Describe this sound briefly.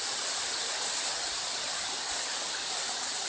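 Steady hiss of rushing water.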